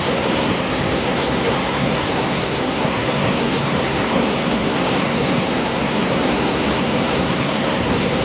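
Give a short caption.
Waterfall: river white water pouring and crashing over rocks in a loud, steady rushing noise.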